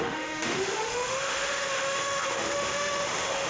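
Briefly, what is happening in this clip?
Electric hand mixer switched on.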